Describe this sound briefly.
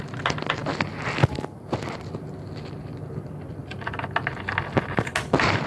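Small plastic clicks and taps of hands and a screwdriver working on the plastic casing of an HP 200 Pro G4 all-in-one PC during reassembly. The sounds come in two irregular clusters.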